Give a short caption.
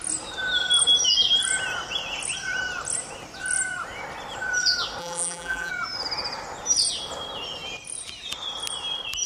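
Several wild birds singing and calling at once in forest, with many thin high notes and short downslurred songs overlapping throughout.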